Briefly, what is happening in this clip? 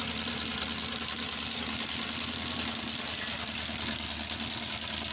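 A 350 small-block Chevy V8 in a 1978 Sleekcraft Aristocrat boat, idling steadily on its first startup, exhaust coming straight out of fully jacketed Stellings headers.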